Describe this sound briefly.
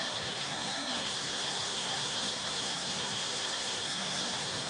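Steady forest ambience: a continuous high-pitched insect drone over an even hiss.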